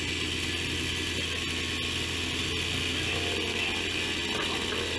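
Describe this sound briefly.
Steady mechanical running noise from a small engine or motor: a constant low hum with an even hiss above it, and a few faint knocks.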